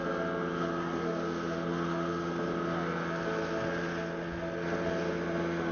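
Small outboard motor towing a banana boat, running at a steady speed, under a constant rush of water spray and wind.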